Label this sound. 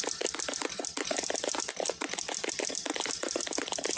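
typewriter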